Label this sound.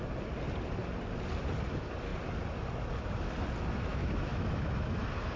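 outboard motor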